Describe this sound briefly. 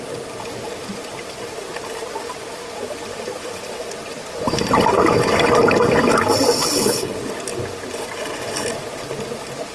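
Scuba breathing through a regulator underwater.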